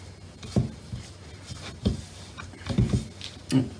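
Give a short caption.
Hands mixing milk into a flour-and-butter crumb in a plastic mixing bowl, working it toward a scone dough.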